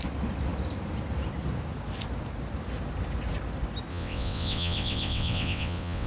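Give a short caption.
Gusty wind buffeting the microphone.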